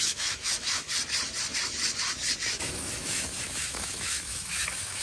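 An elephant's hide being scrubbed during its bath: quick rhythmic rasping strokes, about three to four a second, that blur into a steadier scraping about halfway through.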